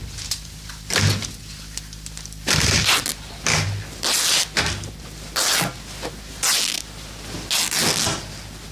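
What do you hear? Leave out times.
Clothes being torn apart and cut with scissors: a string of short, irregular ripping and snipping sounds with occasional thuds.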